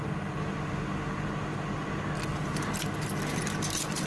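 Black-coated steel link bracelet of a Citizen AN3605-55X watch clicking and jingling softly as it is handled and turned in the fingers, starting a little past halfway in irregular small clicks over a faint steady hum.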